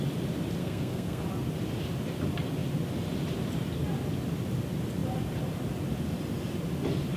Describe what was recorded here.
The sounds of a quiz being taken.